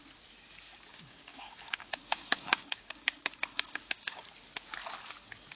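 A young Bracco Italiano puppy scrambling out of shallow water and up a grassy bank with a duck dummy in its mouth. It makes a quick, irregular run of sharp splashes and rustles lasting about two and a half seconds, starting a little over one and a half seconds in.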